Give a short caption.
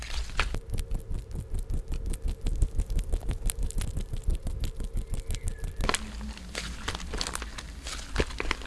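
Fluffy white slime being squeezed, poked and stretched by hand: a stream of sharp crackles, pops and squishy air-pocket clicks.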